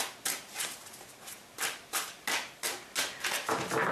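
Tarot cards being shuffled by hand: a run of crisp card slaps, about three a second, with a short pause around a second in.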